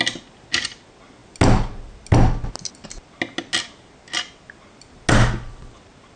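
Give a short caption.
Metal tweezers clicking and tapping on plastic LEGO bricks as pieces are picked up and pressed onto the model. A run of irregular sharp clicks.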